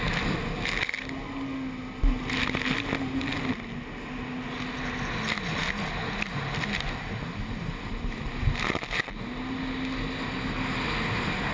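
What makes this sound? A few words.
jet ski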